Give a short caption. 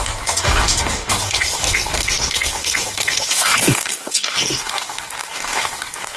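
Water trickling and splashing over a wet muddy surface, with many small wet clicks and a few short high chirps.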